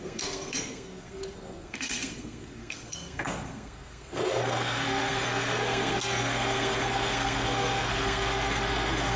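A few scattered metallic clinks and knocks as the clutch bell is handled in the lathe chuck. About four and a half seconds in, the metal lathe starts up suddenly and runs steadily, its spindle spinning a scooter clutch bell in the chuck with a low hum. There is one sharp click shortly after it starts.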